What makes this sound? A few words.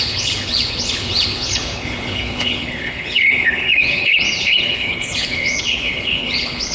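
bird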